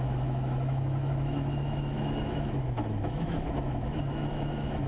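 Rally car's engine heard from inside the cabin, running hard at a steady pitch. About three seconds in the pitch dips briefly, with a sharp click, then climbs again.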